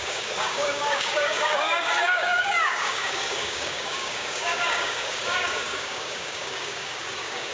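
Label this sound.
whistle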